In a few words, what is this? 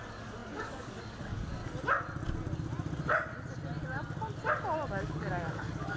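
dog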